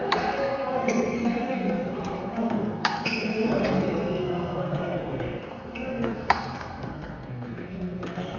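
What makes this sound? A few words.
table tennis ball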